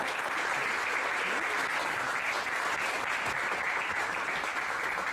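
Audience applauding: steady, dense clapping from a small crowd after a talk.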